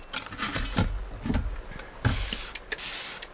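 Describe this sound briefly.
Washing up at a small sink.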